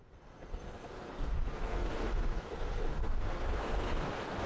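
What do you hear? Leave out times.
Sea water rushing and splashing along a sailboat's hull as it sails through choppy water, with wind buffeting the microphone as a low rumble.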